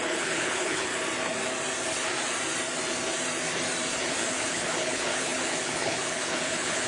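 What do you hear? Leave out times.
Kase Equipment nine-colour dry offset cup and pail printing machine running: a steady, dense mechanical noise with hiss.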